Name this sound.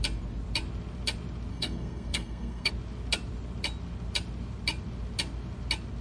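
clock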